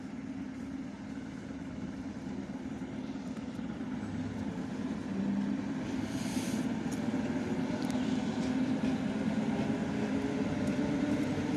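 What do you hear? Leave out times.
Six-car ER9M electric multiple unit passing at low speed, its traction motors giving a whine that climbs steadily in pitch as the train gathers speed.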